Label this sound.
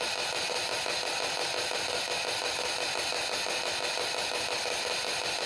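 machine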